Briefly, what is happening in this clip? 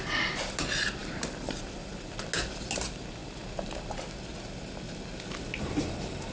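Anchovy-and-kelp stock boiling hard in a stainless steel pot, a steady bubbling.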